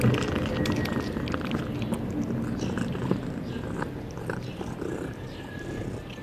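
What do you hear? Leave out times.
Kitten chewing a piece of meat up close.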